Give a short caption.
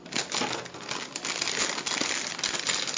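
Plastic bag of graham cracker crumbs crinkling in irregular bursts as hands pick and pull at its stubborn top to get it open.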